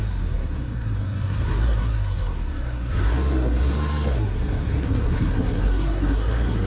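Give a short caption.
BMW R1250 GSA's boxer-twin engine pulling away from a stop and climbing a rocky trail, its revs rising and falling with the throttle. Short knocks over the stones are heard now and then.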